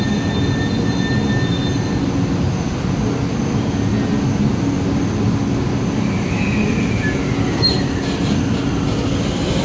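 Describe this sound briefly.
Thunderbird limited express electric train pulling away from the platform.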